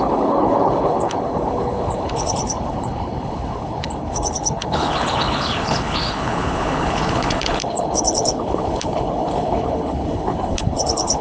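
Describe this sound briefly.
Small birds chirping repeatedly in short high calls over steady outdoor background noise.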